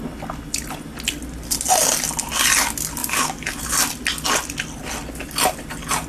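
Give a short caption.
Crunching of breaded fried king prawns as they are bitten and chewed.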